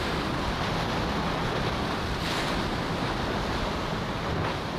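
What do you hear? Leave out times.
Boat engines running with a steady low hum, under wind noise on the microphone and surf at the inlet, with several short, sharper rushes of water or wind noise.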